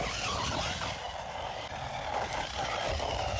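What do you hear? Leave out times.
JJRC Q130 brushless RC truck.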